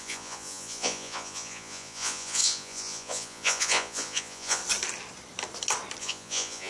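Irregular small clicks, taps and short scratchy strokes of highlighters and pens on paper and a tabletop, the sharpest about two and a half, three and a half and five and a half seconds in.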